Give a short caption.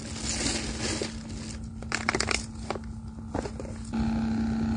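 Paper food wrapper crinkling and rustling as it is unfolded by hand.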